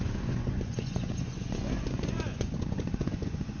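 Trials motorcycles running at low revs close by, a steady engine rumble with fast fine ticking and no clear rise or fall.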